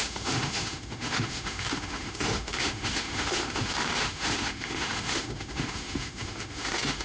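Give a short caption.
Plastic parcel wrapping and packing tape crinkling and tearing as a package is unwrapped by hand: an irregular run of crackles.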